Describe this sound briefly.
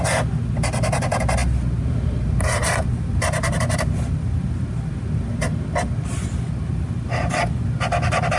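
Black felt-tip marker drawing on paper: many short, faint scratchy strokes in an irregular rhythm, with pauses between.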